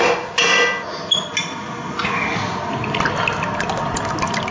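Two knife strokes on a wooden cutting board in the first second. Then olive oil is poured from a bottle into an electric skillet holding pats of butter, with faint scattered crackles as the pan heats.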